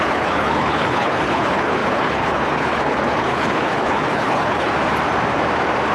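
Steady harbourfront background noise: an even, unbroken rumble of distant city traffic and boats over the water, with no single event standing out.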